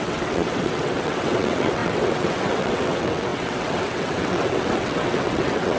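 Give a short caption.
Steady rush of water churning in a ferry's wake, with wind buffeting the microphone.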